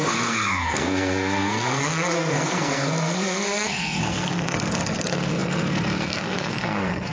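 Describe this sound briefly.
Rally car engines revving hard past the stage, the note climbing and dropping again and again through gear changes and lifts.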